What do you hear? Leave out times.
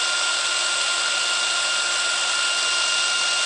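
DeWalt cordless drill drilling out the rivets on a Ford Torino shifter plate.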